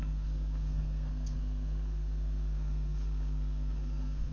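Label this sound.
electrical hum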